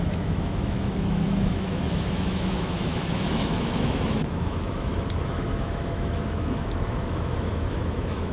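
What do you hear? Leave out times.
Steady low mechanical rumble with a faint constant hum, typical of a busy port's ships and dockside machinery running. A few light ticks sit over it.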